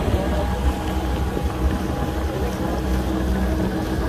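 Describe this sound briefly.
Outboard motor of a small inflatable boat running steadily while the boat cruises across the lake.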